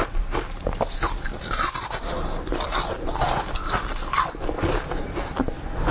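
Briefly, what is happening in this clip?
Green basil-seed ice being bitten and crunched, an irregular run of sharp cracks and crunches.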